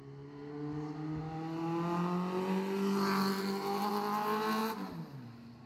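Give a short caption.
1999 Yamaha YZF-R6's inline-four engine accelerating hard up the road through several gears. Each rise in pitch is broken by a short dip at the upshift, and the engine grows louder as the bike approaches.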